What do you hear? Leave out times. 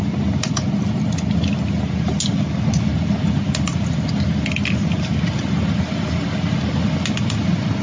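Eggs frying in shallow oil in a nonstick pan: scattered sharp pops and crackles of spitting oil over a steady low hum.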